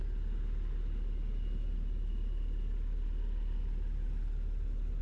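Large diesel bus engine idling, a steady deep rumble with no change in speed.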